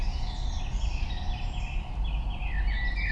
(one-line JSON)
{"date": "2021-07-05 04:00:00", "description": "04:00 Berlin, Königsheide, Teich - pond ambience", "latitude": "52.45", "longitude": "13.49", "altitude": "38", "timezone": "Europe/Berlin"}